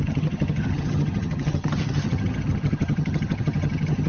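A vehicle's engine running at low revs, with a rapid, uneven firing pulse.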